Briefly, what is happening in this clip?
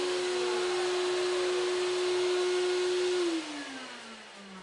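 A shop vacuum and the Shapeoko CNC router's spindle running together with a steady whine.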